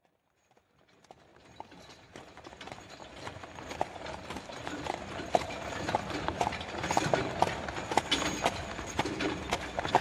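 Horses' hooves clip-clopping on a hard street, a horse-drawn carriage passing. It fades in from silence about half a second in and grows steadily louder.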